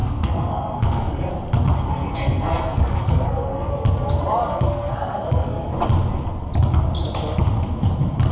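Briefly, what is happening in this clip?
Basketballs bouncing on a hardwood gym floor in a pickup game, with repeated thuds throughout, sneakers squeaking in short high chirps, and players' voices, all echoing in a large gymnasium.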